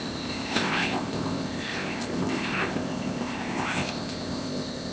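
Hamburg U-Bahn DT5 electric train rolling past on the track, a steady rumble with a few wheel clicks, as the last car goes by.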